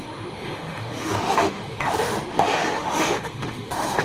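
Steel spoon stirring and scraping thick, nearly set apple jam around a kadhai, in a run of uneven strokes.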